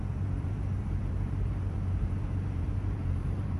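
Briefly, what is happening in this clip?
Steady vehicle running noise: a low engine hum under a broad rush of road or wind noise.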